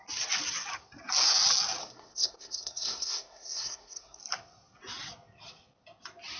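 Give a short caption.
Sealed baseball card packs being handled and squared into stacks.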